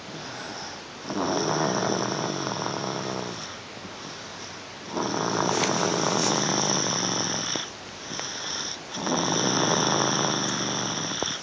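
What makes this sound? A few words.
child snoring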